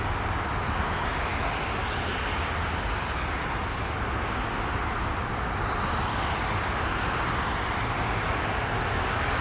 Colorado Springs, CO, USA - Under Snow: I-25 Pedestrian Bridge
Recorded with a pair of DPA 4060s and a Marantz PMD661.